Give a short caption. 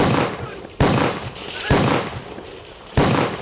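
Shotgun fired again and again.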